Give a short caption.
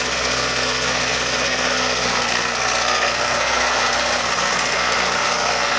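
Tractor engine running steadily.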